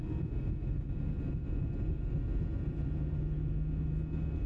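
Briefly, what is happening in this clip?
Airliner's engines at takeoff power, heard from inside the cabin: a loud, steady noise with a deep rumble underneath.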